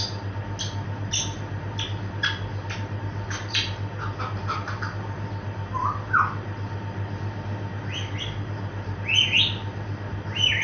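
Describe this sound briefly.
African grey parrot making a string of short whistles, chirps and clicks.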